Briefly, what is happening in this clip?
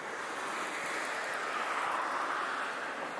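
Kanto Railway KiHa 2400-series diesel railcar running in the distance along the line.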